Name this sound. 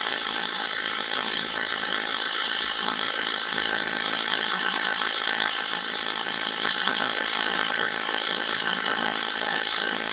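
TIG welding arc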